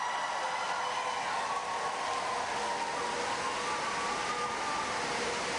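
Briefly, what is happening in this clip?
A large crowd of children clapping and cheering, with a few high voices held above the noise.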